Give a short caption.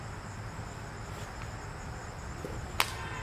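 Insects trilling steadily at two high pitches over a low background rumble.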